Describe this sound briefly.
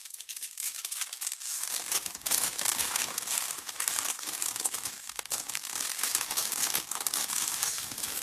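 Clear plastic bags crinkling and rustling as small bags of diamond painting drills are stuffed back into a larger plastic bag. The crinkling is continuous.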